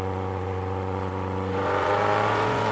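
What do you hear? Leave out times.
MG Midget's Ford 2.0 Zetec four-cylinder engine running hard under way, heard from the open cockpit. The revs climb and fall several times as the car accelerates and eases off round the circuit.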